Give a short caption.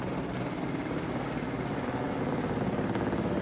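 Four military helicopters flying low overhead in formation, their rotors making a fast, steady chop with engine whine, growing somewhat louder as they come over.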